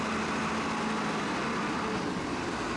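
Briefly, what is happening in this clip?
XCMG LW300FN wheel loader's diesel engine running and revving under load as it lifts and tips its bucket, with several short bursts of hiss.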